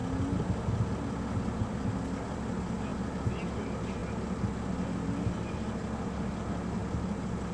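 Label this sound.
engine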